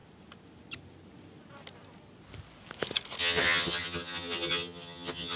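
Light clicks of a spinning fishing reel being handled. About three seconds in comes a loud rushing swish of a cast, with line running off the reel. A few short falling tones follow near the end.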